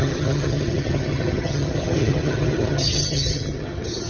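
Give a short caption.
Norfolk Southern diesel freight train passing close by. The locomotive's air horn sounds a series of blasts.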